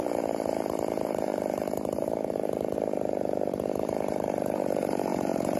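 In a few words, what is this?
chainsaw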